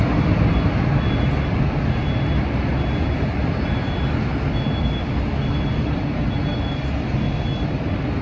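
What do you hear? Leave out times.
Qantas Airbus A380's four Rolls-Royce Trent 900 jet engines at takeoff thrust during the takeoff roll.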